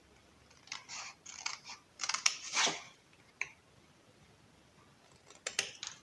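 Small scissors snipping through beige cardstock along its fold lines in short cuts. There is a run of snips in the first half, a lone snip around the middle, then a few more near the end.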